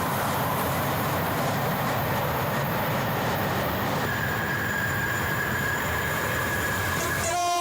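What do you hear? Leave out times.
Trains running through a station at speed, with a loud, continuous rush of wheel and air noise.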